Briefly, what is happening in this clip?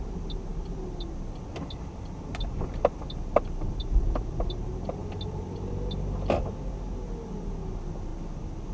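Car driving slowly through a multi-storey car park, heard from inside the cabin: a steady low engine and road rumble with scattered sharp knocks.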